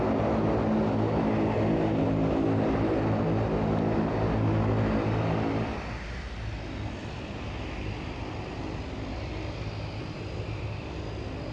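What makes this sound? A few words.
turboprop airplane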